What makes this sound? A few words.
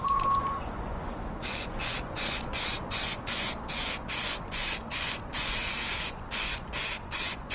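spray can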